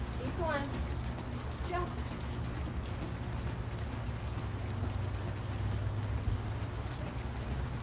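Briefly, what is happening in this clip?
Jump rope skipping on a concrete patio: a steady, even run of quick ticks as the rope strikes the ground and shoes land, over a low steady hum.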